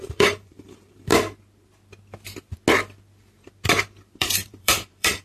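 A series of about eight sharp knocks and clinks of a kitchen utensil against a bowl, irregularly spaced and coming closer together in the second half.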